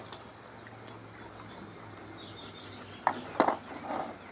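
Metal paint tin being opened and handled: a few light clicks, then a cluster of sharp knocks from the lid about three and a half seconds in.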